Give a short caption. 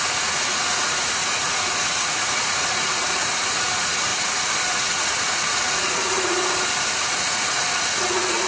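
Mini lathe running steadily with an even motor whine, turning a metal workpiece, with short spells of a stronger hum as the tool works the part.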